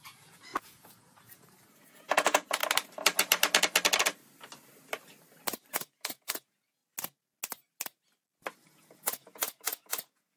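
Pneumatic nailer firing brads into the joint of a bent wooden arc and a straight rail. A fast clatter of clicks comes about two seconds in. After that come sharp single shots in quick clusters of three or four.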